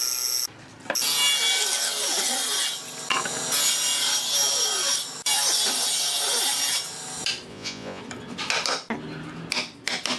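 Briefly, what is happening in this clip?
Hollow-chisel mortiser cutting mortises into a wooden rail: a loud, steady cutting noise with rapid chopping.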